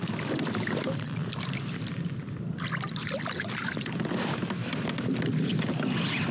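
A hooked crappie splashing and thrashing at the water's surface beside a kayak as it is reeled in and lifted aboard, with many sharp clicks and knocks.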